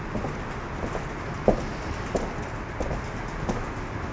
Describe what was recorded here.
Mons is a no-station. It's an horrible place, where construction works are engaged since years and years. Nothing is moving all around, like this would be a too complicate building. In this no man's land, some commuters take the train on the Christmas day. It's very quiet, as few people use a so maladjusted place.